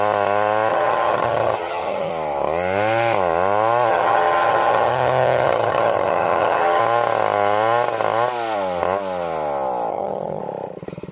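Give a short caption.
Large two-stroke 070 chainsaw running at high revs while cutting through a thick duhat (Java plum) limb, its engine note sagging under load and picking back up several times.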